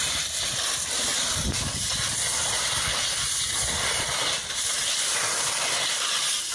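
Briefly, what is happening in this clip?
Crushed stone being shovelled off a lorry bed by hand.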